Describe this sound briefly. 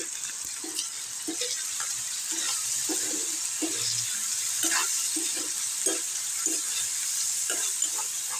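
Chicken and potato pieces sizzling in hot oil in a wok, stirred with a metal spatula that scrapes and knocks against the pan.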